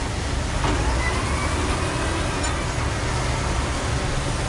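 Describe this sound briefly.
Heavy diesel dump truck engine running steadily, its sound mostly low, with a few short clicks and faint squeals over it.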